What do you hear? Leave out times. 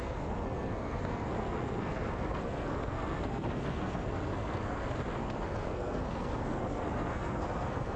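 Steady rush of wind over the microphone mixed with the rolling noise of skateboard wheels on asphalt during a fast downhill run.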